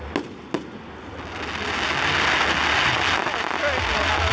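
Fireworks: two sharp bangs in the first second, then a dense hiss of many small pops that swells for about three seconds, and another bang near the end.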